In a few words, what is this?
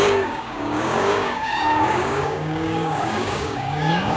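car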